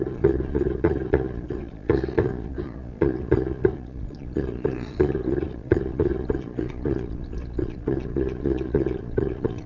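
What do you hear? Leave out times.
Cat lapping water from a bowl: a quick, steady rhythm of wet laps.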